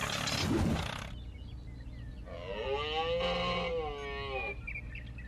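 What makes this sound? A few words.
animal call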